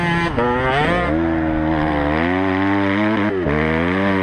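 Honda CRF250X's single-cylinder four-stroke engine under hard throttle while riding. The engine note climbs and falls, breaking briefly about half a second in and again around three and a half seconds in before rising again.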